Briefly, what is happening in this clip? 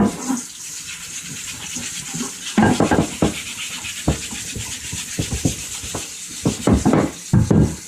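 Kitchen tap running into a stainless steel sink while a vise base is scoured with a scrub pad, with irregular bursts of scrubbing strokes and knocks as the piece is worked. The scouring takes off the rust and sludge loosened by electrolysis.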